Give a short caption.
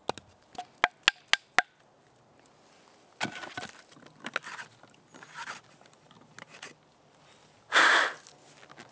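Wood being worked by hand: scraping, crunching and a run of sharp clicks as a spiral auger bit bores into a log.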